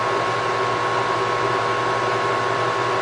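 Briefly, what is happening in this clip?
Air conditioner running steadily: an even rushing fan noise with a constant low hum and a thin high whine over it, about 65 dB at the phone. The owner finds the unit very noisy.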